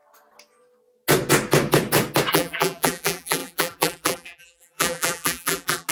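Hand tapping a large granite floor tile to bed it into the mortar beneath: a fast run of knocks, about five a second, starting about a second in, with a short break before another run near the end.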